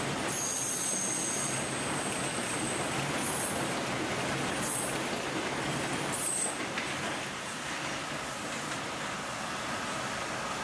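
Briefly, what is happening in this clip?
R142 subway train running on elevated track.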